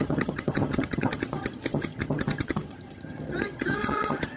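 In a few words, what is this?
paintball marker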